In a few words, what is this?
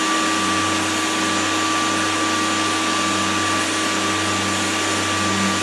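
sander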